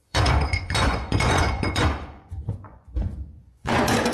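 Dishes and dishwasher racks being handled while loading a dishwasher: a quick run of clattering knocks and clinks with ringing, a short pause about three and a half seconds in, then more clattering.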